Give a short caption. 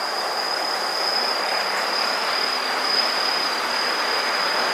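Crickets and other insects singing steadily: one continuous high trill over a softer insect haze.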